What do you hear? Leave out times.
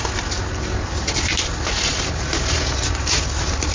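Molded baking soda chunks crunching and crumbling into powder under pressing fingers: scattered soft crackles and small clicks, over a steady low hum.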